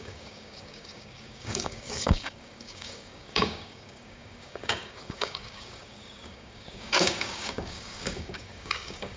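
A wooden rigid heddle loom being worked for the next rows: scattered wooden clicks and knocks as the heddle is shifted and the weft beaten, with light handling of the stick shuttle and yarn. One sharp knock a little over one and a half seconds in is the loudest, with a cluster of clicks past the middle.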